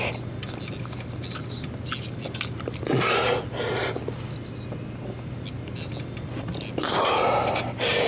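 A man's strained exhales and grunts during a set of rear-delt flyes on a weight machine: short breathy bursts a few seconds apart, one with a falling groan about three seconds in and a longer pair near the end.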